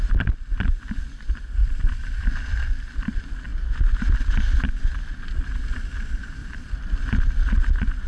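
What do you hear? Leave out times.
Wind buffeting a GoPro camera's microphone and skis scraping over packed snow during a downhill ski run.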